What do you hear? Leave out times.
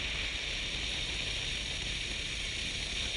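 Steady wind rush buffeting a helmet-mounted GoPro while a Kawasaki Versys 650's parallel-twin engine runs at road speed.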